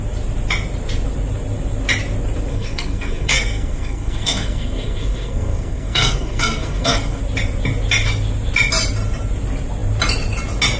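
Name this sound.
cutlery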